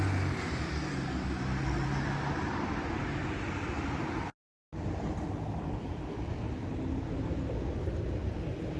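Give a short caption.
Street traffic: a city bus's engine running as it pulls away, among passing cars and tyre noise.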